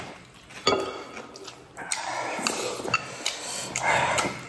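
A man eating stewed glass noodles with chopsticks from a porcelain bowl: a sharp click of chopsticks on the bowl about a second in, then two spells of slurping.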